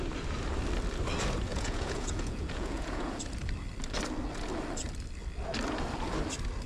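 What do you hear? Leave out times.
KTM Prowler e-mountain bike ridden down a dirt jump trail: a steady low rumble of rolling on dirt, with several sharp knocks and rattles from the bike over the jumps.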